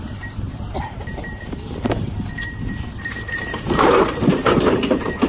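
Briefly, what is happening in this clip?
Bullock cart on the move: the bullock's hooves and the loaded cart's frame and wheels knocking and rattling.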